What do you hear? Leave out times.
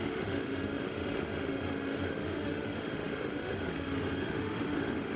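Caterpillar 385B L excavator's diesel engine running steadily under working load as the machine digs and dumps rock.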